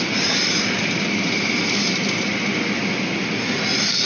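Automatic car wash machinery running, heard from inside the car: a steady drone with a faint high whine, while the hanging cloth strips swish across the windshield. A brief louder swish of hiss comes about four seconds in.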